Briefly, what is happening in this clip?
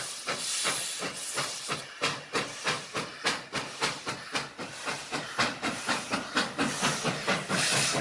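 Steam locomotive passing close by under power: its exhaust chuffs in a rapid, even beat over a heavy hiss of steam.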